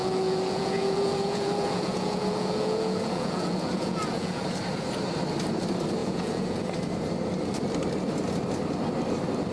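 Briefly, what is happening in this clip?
Inside the cabin of an Airbus A320-214 taxiing for takeoff.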